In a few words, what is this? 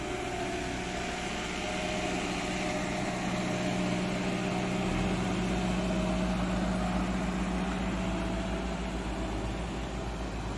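construction machine engine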